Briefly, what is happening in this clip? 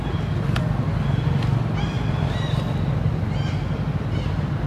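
Baby long-tailed macaque giving short, high-pitched squealing calls that rise and fall, several in a row.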